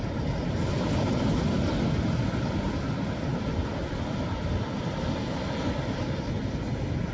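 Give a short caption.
Sea surf breaking over offshore rocks.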